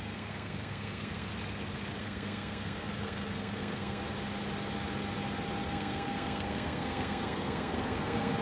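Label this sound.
combine harvester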